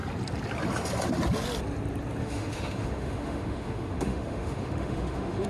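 Swift river current rushing and lapping around a wading angler. A brief louder sound comes about a second in, and the hiss of the water changes abruptly about one and a half seconds in.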